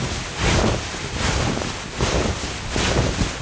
Footsteps in ball gown
The sound of a heavy dress moving along with footsteps.
Recorded with AT2035
footsteps, moving, movement, textile, dress, cloth, taffeta, ball-gown, walk, tulle, rustle, fabric, clothes, walking, rustling, clothing